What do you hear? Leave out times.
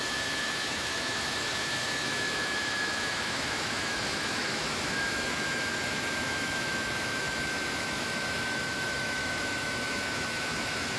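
Rolls-Royce/Snecma Olympus 593 turbojet running steadily on a ground test rig.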